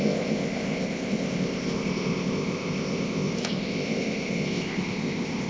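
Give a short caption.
Train running on the rails, heard from on board.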